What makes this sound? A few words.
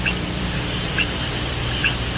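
animal chirps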